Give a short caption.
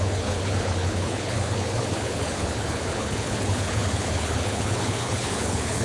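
Steady rushing noise with a low hum underneath, even throughout with no distinct events.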